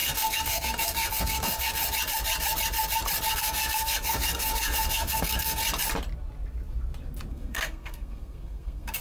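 Hacksaw cutting a slot into a cast-alloy VCR head drum clamped in a vise: fast, even back-and-forth strokes with a steady tone running under them. The sawing stops about six seconds in, leaving a few light clicks.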